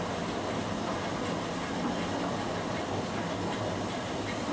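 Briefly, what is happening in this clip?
Narrow-gauge steam train rolling slowly, with a steady hiss of steam from the locomotive and scattered clicks and knocks from the wheels over the rail joints.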